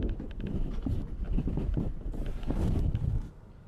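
Handling noise on a sound recorder: loud, irregular rubbing, rumbling and clicking right against its microphone, stopping suddenly about three and a half seconds in.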